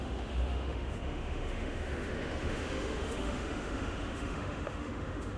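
Street traffic: cars driving past on a city road, a steady low rumble with tyre noise that swells through the middle and then eases off.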